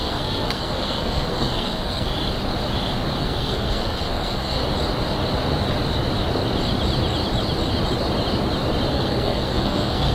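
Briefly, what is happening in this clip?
Crickets chirping steadily in a continuous high, pulsing trill over a faint low background hum.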